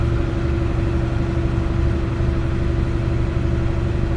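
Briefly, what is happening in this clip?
Steady engine drone and road noise of a vehicle driving along, heard from on board, with a strong low hum and a steady mid-pitched tone throughout.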